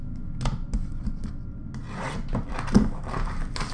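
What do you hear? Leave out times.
Small cardboard boxes and trading cards being handled on a glass counter: irregular rustling and rubbing with scattered sharp taps and clicks, over a steady low hum.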